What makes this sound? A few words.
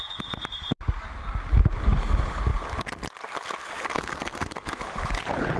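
water slide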